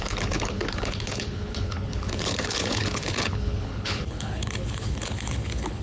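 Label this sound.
plastic bag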